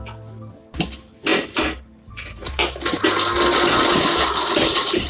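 Motor-driven domestic sewing machine starting up about three seconds in and running steadily, stitching a seam. A few clicks of the cloth and machine being handled come before it.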